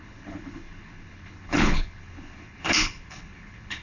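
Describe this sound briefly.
Hard plastic clicks and knocks as a food processor's lid is locked onto its bowl of raw chicken cubes and the bowl is seated on the motor base.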